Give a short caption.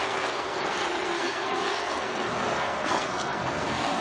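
A field of stock cars racing on a short oval track, their engines running loud and steady, with pitch rising and falling as the cars pass and work through the turns.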